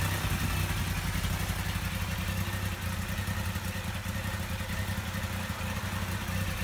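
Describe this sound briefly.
Yamaha XJR1300's air-cooled, carburetted inline-four engine idling steadily through aftermarket exhausts.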